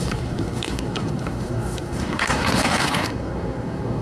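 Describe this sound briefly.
Dry crinkling and crackling from handling Oreo cookies and their plastic wrapper: scattered small crackles.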